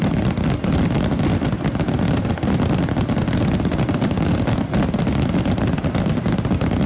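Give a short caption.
Hundreds of firework rockets bursting in a continuous barrage, their bangs so dense they overlap without a break.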